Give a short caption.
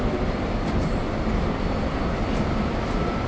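Cabin noise of an electric city bus under way.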